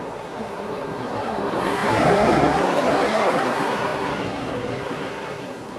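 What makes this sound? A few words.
waves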